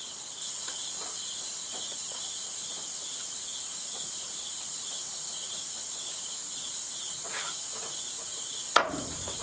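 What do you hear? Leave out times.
Insects chirring steadily.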